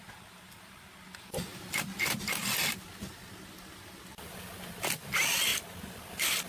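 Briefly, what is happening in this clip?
Metal tools and engine parts being handled: scattered clinks and short scrapes in a few clusters, over a faint steady hum.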